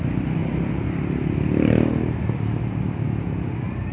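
A motor vehicle's engine swells and fades about two seconds in, over a steady outdoor din.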